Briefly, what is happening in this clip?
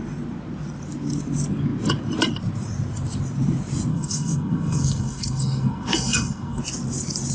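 Scattered small clicks and rustles from hands handling swabs and tools, over a steady low hum.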